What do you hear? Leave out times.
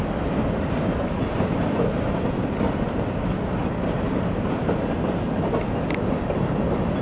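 Coal train cars rolling past at a grade crossing: a steady, continuous rumble of steel wheels on the rails.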